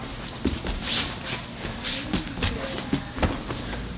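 Two people grappling on foam mats: heavy cotton jiu-jitsu gi fabric rustling and scuffing, with several dull thumps of hands, feet and knees landing on the mat as a guard pass is drilled.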